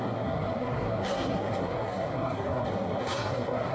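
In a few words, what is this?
machinery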